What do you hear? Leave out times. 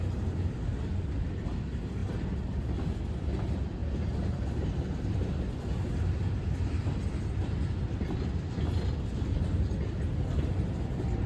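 Loaded hopper cars of a stone freight train rolling past at a grade crossing: a steady, heavy, low rumble of steel wheels on the rails that keeps on without a break.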